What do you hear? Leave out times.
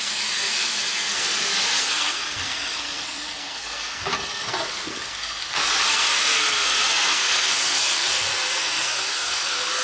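Electric angle grinder with a cutting disc slicing through a steel sheet-metal panel: a loud, harsh grinding hiss in three long stretches, each ending with the motor's whine falling away as the disc eases off the cut.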